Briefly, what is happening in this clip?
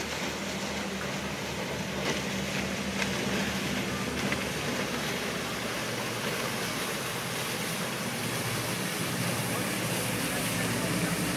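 A fishing boat's inboard engine motoring past at steady speed.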